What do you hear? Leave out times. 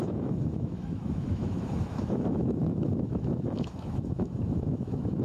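Wind buffeting the microphone: a steady, gusting low rumble of wind noise.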